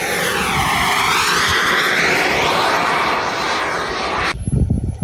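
Radio-controlled model turbine jet making a low pass, a loud rushing jet noise that swells to a peak about one and a half seconds in and fades as it goes by, with a sweeping, phasing swoosh. About four seconds in it cuts off abruptly to wind buffeting the microphone.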